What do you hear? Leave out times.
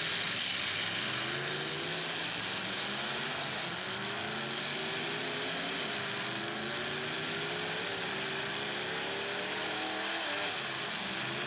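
Engines of several demolition derby cars revving hard at once, their pitch climbing and dropping over and over.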